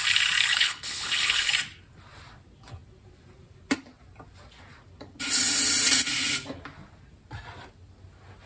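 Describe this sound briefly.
Airbrush hissing in short bursts of spray.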